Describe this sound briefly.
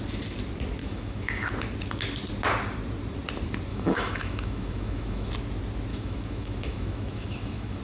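Hollow plastic toy capsules being pried open, giving sharp plastic clicks now and then, with a few short rustles as glitter and small beads are shaken out of them.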